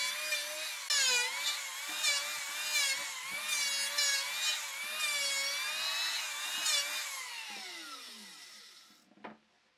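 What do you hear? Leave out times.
Electric hand planer cutting across a wooden log slab.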